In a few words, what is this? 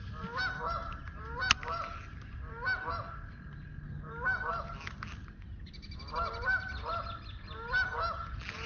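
goose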